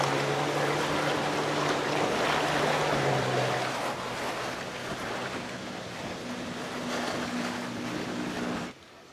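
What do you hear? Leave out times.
Choppy lake water washing against the shore, with wind.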